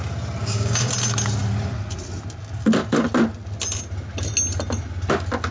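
Thin steel thrust washers and shims from a Harley-Davidson WLA wheel hub clinking and ringing as they are handled and set down on a metal bench top. A quick cluster of sharp clinks about two and a half seconds in is the loudest, with a few more near the end.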